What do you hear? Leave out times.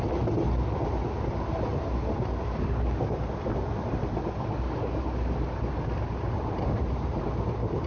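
Passenger train running, heard from inside the coach: a steady rumble of wheels on the track.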